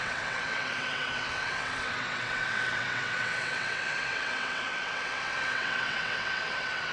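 Electric rotary polisher with a foam pad running steadily while buffing rubbing compound into a plastic headlight lens: a steady high motor whine that wavers slightly in pitch, over a hiss. This is the compound's cutting stage.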